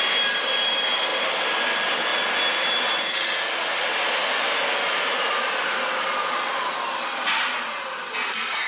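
Chop saw cutting through a steel hydronic baseboard cover, a loud grinding cut for the first three and a half seconds. The blade then spins down with a falling whine, and a few sharp clunks follow near the end as the saw head and cut piece are handled.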